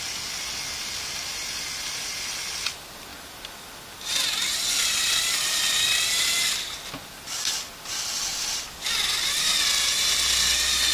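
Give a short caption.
Small LEGO Power Functions electric motors and Technic gears whining in short starts and stops, with three sharp clicks among them.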